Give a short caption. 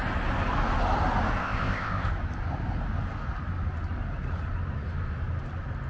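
A car passing on the street.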